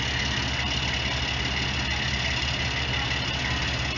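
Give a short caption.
Mobile crane's diesel engine idling steadily, a low even hum.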